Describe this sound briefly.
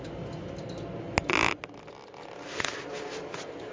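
Work noise from handling tools in an engine bay with the engine off.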